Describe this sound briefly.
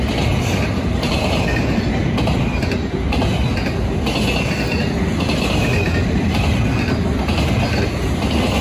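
Double-stack intermodal freight cars rolling past: a steady rumble with clickety-clack of the wheels over rail joints.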